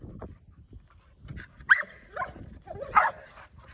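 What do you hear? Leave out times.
Bulldogs barking, a dozen or so sharp barks in irregular clusters with short pauses between.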